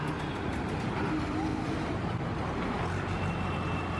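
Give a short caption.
Busy city road traffic, with the low, steady hum of a heavy vehicle's engine running close by.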